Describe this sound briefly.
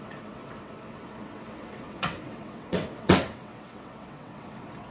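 About six sharp clinks and knocks of kitchen utensils.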